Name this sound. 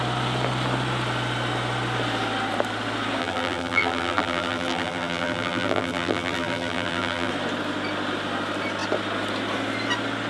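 truck engine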